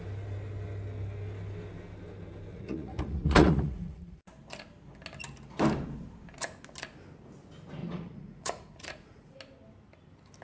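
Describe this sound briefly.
1930s Keighley traction lift travelling with the car gates shut: a steady low hum as the car runs.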